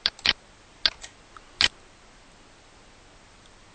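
Four sharp computer mouse clicks within about two seconds, made while dragging an object on screen.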